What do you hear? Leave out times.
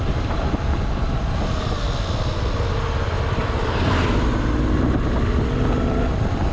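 Moto Guzzi V7 Classic's air-cooled transverse V-twin running under way, its pitch rising and falling as the rider works the throttle and gears, with steady wind rush over the microphone.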